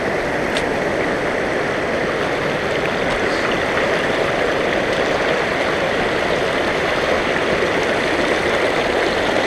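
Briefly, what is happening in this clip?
Shallow mountain creek running over a rocky cobble bed: a steady rush of water.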